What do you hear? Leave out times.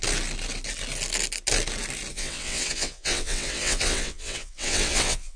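Velcro hook-and-loop strips being peeled apart, long crisp ripping tears.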